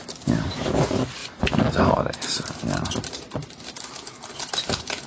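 Low, mumbled speech in a few short phrases, over many small, quick clicks and taps. The clicks come in irregular runs, like fingertips or nails handling small hard objects.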